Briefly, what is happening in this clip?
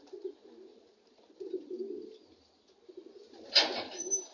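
Racing pigeons cooing, a steady low warbling murmur, with a few brief louder rustling bursts.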